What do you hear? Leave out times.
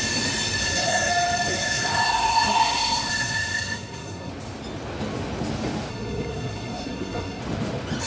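Indian Railways LHB passenger coaches rolling past: a steady rumble of steel wheels on the rails, with high-pitched wheel squeal that comes and goes several times.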